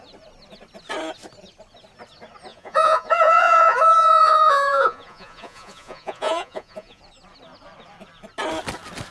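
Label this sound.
rooster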